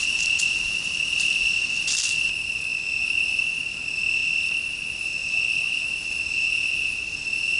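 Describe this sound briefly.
Crickets trilling continuously at one steady high pitch.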